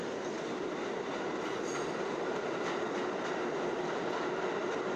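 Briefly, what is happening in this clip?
New York City subway train running through an underground station on the far track.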